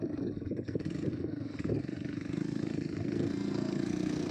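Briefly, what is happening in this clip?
Cargo motorcycle's engine running with irregular clattering knocks.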